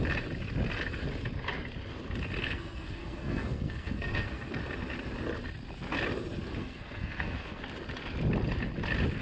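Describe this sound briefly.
Mountain bike riding fast down dirt singletrack: wind buffeting the microphone over tyre noise on the dirt, with the bike rattling and knocking over bumps.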